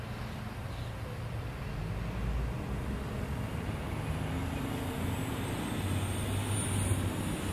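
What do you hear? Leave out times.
Norfolk Southern autorack freight cars rolling past.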